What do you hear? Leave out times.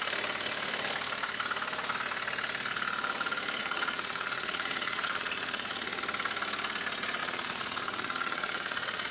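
Tractor-PTO-driven OXXN OX-8100 wood chipper running and chipping a branch drawn in by its hydraulic power-feed rollers, over the tractor's engine.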